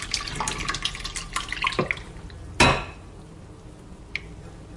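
Liquid cherry gelatin with cherry pie filling and pineapple chunks pouring and splashing out of a mixing bowl into a glass baking dish, then one loud clunk of the bowl against the dish about three seconds in.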